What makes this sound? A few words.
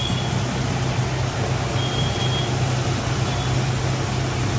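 hum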